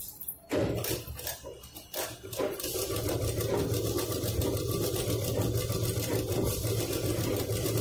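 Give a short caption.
Sewing machine stitching a seam along a zipper.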